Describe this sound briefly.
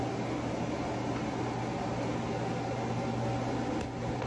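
Steady machine hum with a low drone, as of a running fan, with two faint clicks.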